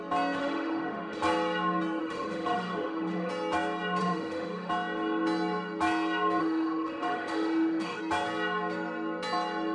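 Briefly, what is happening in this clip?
The four bronze church bells of St. Jakobus swinging and ringing together in a full peal, heard close up from inside the timber belfry. Among them are the great old weather bell and three smaller post-war Grassmayr bells.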